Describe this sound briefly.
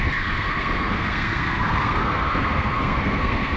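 Onboard sound of an electric go-kart at racing speed.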